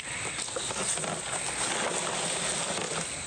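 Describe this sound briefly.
Water splashing and sloshing as a perforated PVC eel trap is tipped out into a plastic bucket, a continuous noisy rush with no clear single knocks.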